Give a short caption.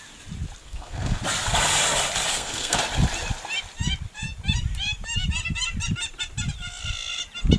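Loud honking animal calls.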